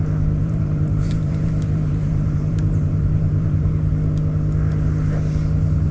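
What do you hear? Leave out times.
Boat motor running at a steady low hum.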